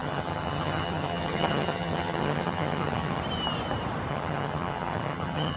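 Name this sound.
bird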